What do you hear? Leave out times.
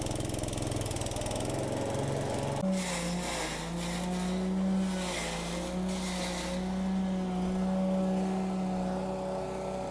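A 6.5 hp single-cylinder petrol engine drives a belt-driven forage chopper. It runs at a low steady speed.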